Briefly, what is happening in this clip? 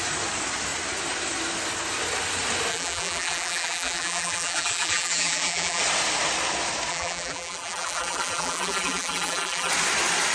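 Prewar Marx Commodore Vanderbilt tinplate electric locomotive pulling its red eight-wheel passenger cars around the track: a steady motor whir with the wheels clattering over tinplate rails.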